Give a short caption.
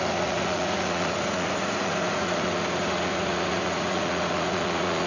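The logger/baler's 175-hp Cummins 5.9 inline-six diesel power unit running steadily at constant speed, driving the hydraulics as the loader boom and grapple move.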